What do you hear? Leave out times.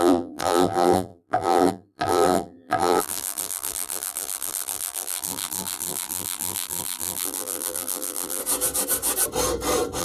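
Hand file rasping over a cast aluminium handle held in a vise.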